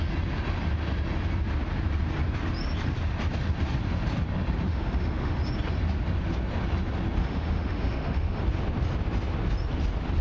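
Cars of a long mixed freight train (coil cars, autoracks) rolling past: a steady rumble of steel wheels on rail, with a few brief high wheel squeals now and then.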